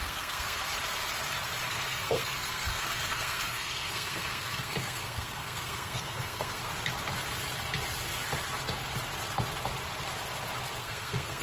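Butternut squash and bok choy sizzling in a hot wok, a steady hiss, with a few sharp taps and scrapes of a wooden spatula against the pan as the vegetables are stirred; the loudest tap comes about two seconds in.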